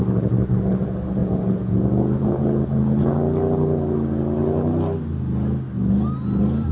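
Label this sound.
truck engine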